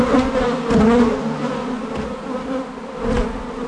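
Honey bees swarming around an opened, disturbed hive: a dense steady buzz, with single bees passing close by, their pitch rising and falling as they fly past.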